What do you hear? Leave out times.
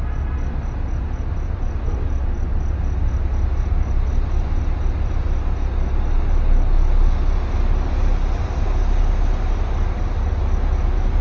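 Steady rumble of a vehicle travelling along the road, heavy in the low end.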